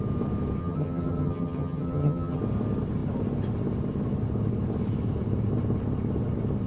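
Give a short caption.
Caterpillar C13 ACERT inline-six diesel of a NABI 416.15 transit bus running steadily, heard from inside the bus.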